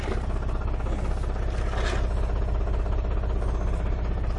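Tractor's diesel engine idling steadily with an even low pulse, running the hydraulics of a mounted hoe machine; a brief noise sounds about two seconds in.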